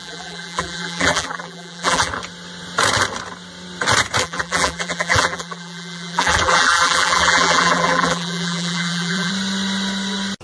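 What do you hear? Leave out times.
Brushless electric motor in a nitro-to-electric converted RC truck, driven by its speed controller, humming with a steady tone while it turns the wheels jerkily. The jerky rotation is the problem with the motor and speed controller. Scattered clicks and knocks come through.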